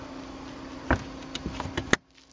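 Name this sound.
car trunk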